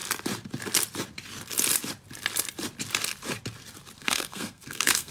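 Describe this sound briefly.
Hands squeezing and kneading foamy rainbow slime, giving an irregular run of short, sharp wet crackles and pops as trapped air bursts.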